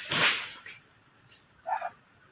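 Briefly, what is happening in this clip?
A steady, shrill chorus of insects, one high continuous drone. Over it come scattered rustles and knocks.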